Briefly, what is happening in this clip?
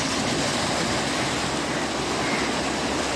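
Small waves breaking and washing up a sandy shore, a steady surf wash.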